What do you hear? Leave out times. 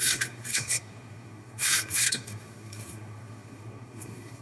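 Small metal clicks, clinks and scraping as an AR-15 bolt carrier and a steel gauge pin are handled and the pin is slid through the carrier's gas key to check alignment.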